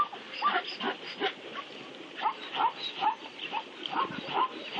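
A large herd of wildebeest calling: many short grunting calls overlapping, several a second.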